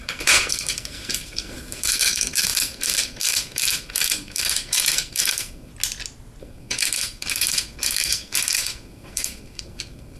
Sound effects > Objects / House appliances
Airsoft MP5 Mag charging the spring feeder - NT5 Split mono
Reminder to never point anything gun like (toy or not) at people. If you know it's empty, if you know it's safe, please still practice good gun handling and respect. Subject : A electric airsoft MP5. Date YMD : 2026 January 23 Location : France Indoors. Rode NT5 omni (Near the trigger/motor Left) NT5 Cardioid (Overhead). Weather : Processing : Trimmed and normalised in Audacity. Notes : Tips : There were 4 mics (NT5 Overhead, NT5 Motor/trigger, DJi MIC 3 trigger/motor, Dji Mic 3 barrel exit). No stereo pair really, but two recordings are grouped as a mono pair for safe-keeping and timing/sync. I suggest you mess with splitting /mixing them to mono recordings. If you know it's empty, if you know it's safe, please still practice good gun handling and respect.
Rode, spring, Airsoft, NT5, MP5, FR-AV2, Mag, Charging, Tascam, Air-soft, rotating, Mono